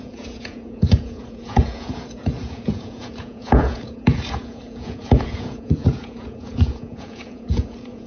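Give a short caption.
A wooden spoon knocks and scrapes in a ceramic bowl, mixing a grated-carrot meat filling.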